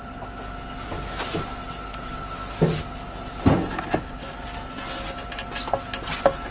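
Light knocks and clinks of glassware being handled: a glass coffee server taken hold of on its wooden-stand scale and a small glass cup, the loudest knocks about two and a half and three and a half seconds in, with a couple of fainter ticks later. A faint steady hum runs underneath.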